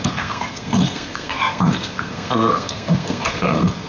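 A small terrier waking in its bed, making a string of short snuffling and grunting noises as it rolls and stretches, with one longer pitched whine about two and a half seconds in.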